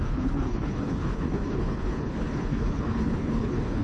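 New York City subway car running on the rails, heard from inside the car: a steady, loud rumble of wheels and running gear with a faint hum over it.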